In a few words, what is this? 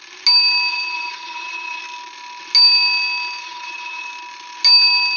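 bell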